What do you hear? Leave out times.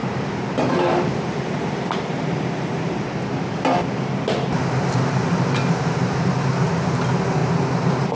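Kitchen work sounds over a steady low rumble: scattered clinks and knocks of metal utensils, bowls and trays.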